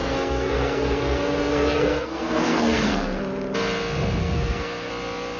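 A supercharged Dodge Charger and a Toyota Supra racing side by side at full throttle, their engine notes held high and climbing slowly in pitch. About two and a half seconds in, a car rushes past with its pitch dropping, then one engine note carries on steadily.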